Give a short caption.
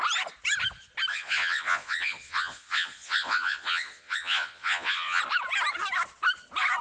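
Several dogs barking and yapping at a monitor lizard, many short high-pitched barks and yelps overlapping without a break.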